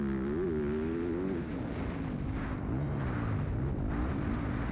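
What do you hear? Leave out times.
Motocross bike engine heard up close from the rider's helmet, revving up and down over and over as the bike accelerates, shifts and backs off around a dirt track.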